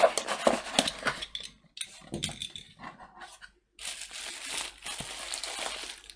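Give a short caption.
Cardboard shipping box slit open with a utility knife and its flaps pulled back, a run of sharp clicks and scrapes.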